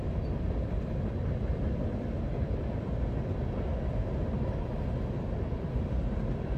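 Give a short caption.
Freight cars of a BNSF train rolling steadily across a steel truss bridge.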